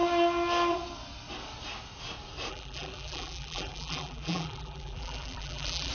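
Conch shell trumpets blown by a group: one shell sounds a loud held note for about a second, then the sound turns to quieter breathy blowing with short sputtering notes from several shells.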